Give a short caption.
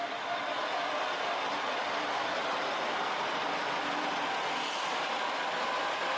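Diesel railcar engine running under load through an open window as the train pulls away.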